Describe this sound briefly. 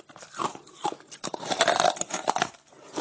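Hard frozen coloured ice being bitten and chewed close to a clip-on microphone: sharp cracks and crunching in repeated bursts, with short pauses between mouthfuls.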